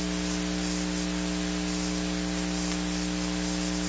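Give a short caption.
Steady electrical hum with a faint hiss, with no sound of the guns being fired.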